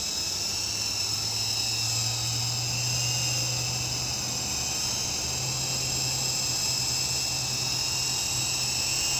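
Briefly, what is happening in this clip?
Hummingbird FP fixed-pitch electric RC helicopter spooling up: a few clicks.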